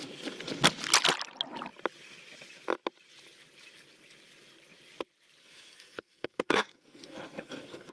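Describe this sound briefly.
Water rushing and splashing around a wing-foil board moving through choppy water, in uneven surges, with wind buffeting the microphone of a camera fixed to the hand-held wing.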